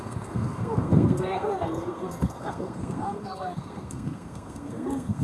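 A pony's hooves shifting and stepping on a concrete yard, with quiet murmured voices over it.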